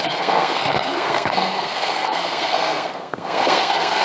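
N-gauge model train running along its track, heard from a camera riding on the train: a steady rolling rattle with occasional sharp clicks, dipping briefly about three seconds in.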